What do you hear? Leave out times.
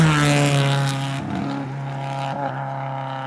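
Two rally cars at full throttle passing one after the other.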